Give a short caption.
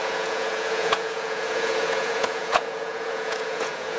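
Hydraulic log splitter's motor and pump running with a steady whine, with a few sharp cracks and snaps as the ram drives logs through the wedge and they split.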